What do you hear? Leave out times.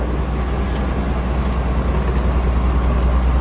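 BR Class 42 Warship diesel-hydraulic locomotive D832 'Onslaught', with its twin Maybach diesel engines, running slowly up to and past the listener with a steady low engine hum.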